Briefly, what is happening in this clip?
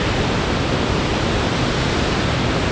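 A steady, even rushing noise with no distinct events. It begins with an abrupt cut that ends a high insect buzz.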